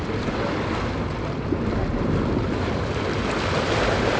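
A motor tender pulling away, its propeller churning the water into a splashing wake, with wind on the microphone.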